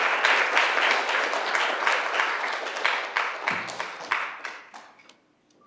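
Audience applauding, the clapping thinning out and dying away over about five seconds, then near silence.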